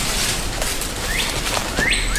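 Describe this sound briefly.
Woodland ambience.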